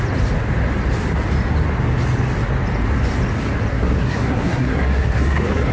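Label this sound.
motorcycle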